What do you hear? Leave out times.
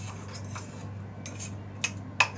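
Light clicks, taps and short scrapes of a metal spoon against a stainless-steel mixer-grinder jar as ground fried-onion paste is scraped out, over a faint steady low hum.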